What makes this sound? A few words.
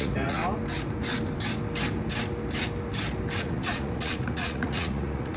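socket ratchet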